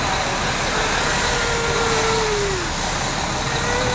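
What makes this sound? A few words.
warning horn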